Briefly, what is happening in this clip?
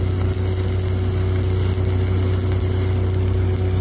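Stick welding on steel pipe: the electrode arc burning with a steady crackling hiss over the constant drone of an engine-driven rig welder running.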